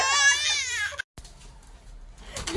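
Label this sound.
baby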